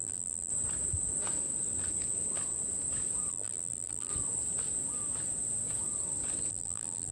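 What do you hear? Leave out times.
Insects in the roadside grass keep up a steady high-pitched drone.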